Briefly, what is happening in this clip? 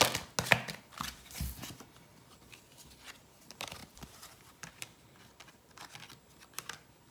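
Tarot deck being shuffled by hand.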